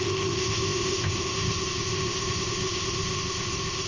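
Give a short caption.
The small electric motor and gearing of a vintage Märklin 3005 H0 steam locomotive running on test rollers.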